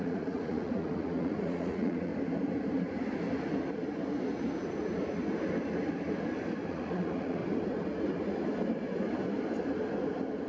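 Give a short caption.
Passenger coaches of a passing express train rolling by at speed, a steady rumble of steel wheels on the rails.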